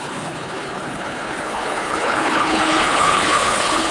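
A tanker truck driving past close by. Its engine and tyre noise grows steadily louder and is loudest near the end.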